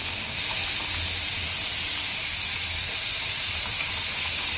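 Potato sticks sizzling steadily as they deep-fry in hot oil.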